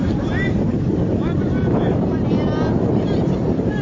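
Wind buffeting the camera microphone in a steady rumble, with distant shouted calls from the field over it, one held call near the end.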